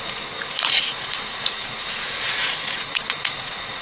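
Steady high-pitched hiss of night insects, with a handful of short sharp clicks and taps from food being pushed onto a wooden stick skewer. The loudest click comes about three and a half seconds in.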